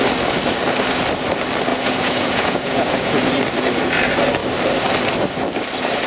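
Steady engine drone with a constant low hum, mixed with wind and rushing water, as heard on the deck of a boat under way, with faint voices in the background.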